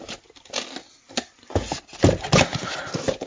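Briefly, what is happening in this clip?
Rustling, scraping and a few knocks as a tight-fitting diorama road panel is worked free of its cardboard box by hand.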